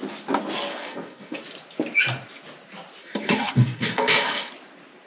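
Metal ladle stirring, scraping and knocking in a pot of thick yogurt soup (ash), with liquid slopping as it is scooped. It makes an irregular run of clinks and scrapes, loudest between about three and four seconds in.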